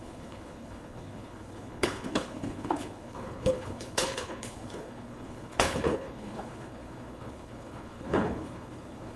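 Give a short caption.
Doors of a stainless commercial refrigerator opening and shutting, with the knocks of a plastic food tub being handled: a string of separate clunks and knocks, over a steady low hum.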